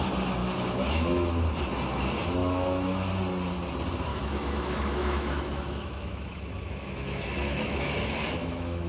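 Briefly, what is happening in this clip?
Engine of a loaded dump truck running and revving repeatedly as it is worked into position.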